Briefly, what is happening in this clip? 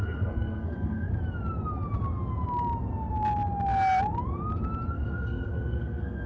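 Police car siren on a slow wail: the pitch jumps up quickly, keeps climbing slowly.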